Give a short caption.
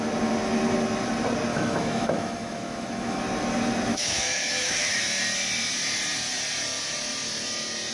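Electric marble cutting machine sawing through marble slabs: a loud, steady, high-pitched grinding hiss.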